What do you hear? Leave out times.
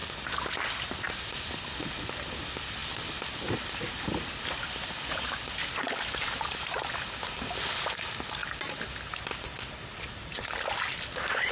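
Water sloshing in an iron wok as a whole snake in it is stirred with a wooden spatula, with scattered sharp knocks and clicks.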